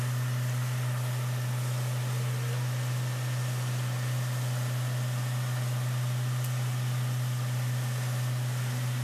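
Motorboat engine running at a steady speed: a constant low drone that does not rise or fall.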